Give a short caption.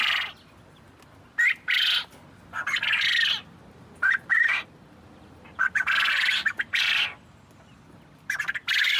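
Quail calling repeatedly: short calls, some single and some in quick runs of two or three.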